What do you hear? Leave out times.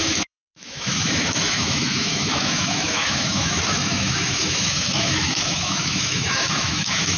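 Pumpkin-and-lentil patties shallow-frying in a little oil over medium-low heat, the oil sizzling steadily with scattered small crackles.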